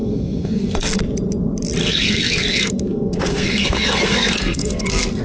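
A bass hooked on a spinning rod fights: the reel's drag rasps in two spells of a second or more, and the fish splashes at the surface about three and a half seconds in.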